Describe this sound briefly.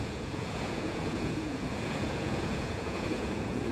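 Hankyu limited express train passing through the station at speed without stopping.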